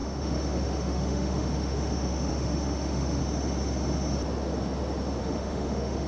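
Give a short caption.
Cabin and cockpit noise inside a C-130 Hercules-type turboprop in flight: a steady engine and propeller drone with air noise and a high thin whine.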